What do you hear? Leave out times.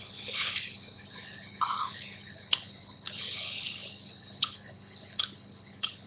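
A person chewing green banana with chilli paste.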